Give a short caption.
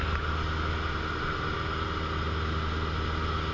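Piston engine and propeller of a high-wing single-engine light aircraft droning steadily in cruise, heard inside the cockpit.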